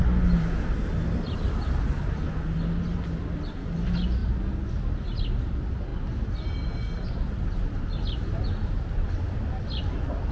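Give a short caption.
Main-street ambience: a steady low traffic rumble that swells as cars pass.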